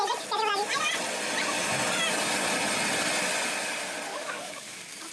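A ground fountain firework hissing as it sprays sparks. The hiss swells for a couple of seconds and then fades away. A voice calls out briefly near the start.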